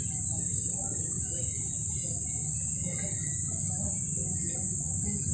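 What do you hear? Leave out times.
Crickets chirring in one steady, high-pitched chorus.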